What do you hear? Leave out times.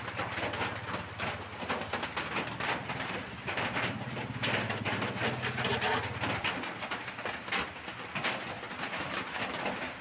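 Birds calling, many short irregular calls.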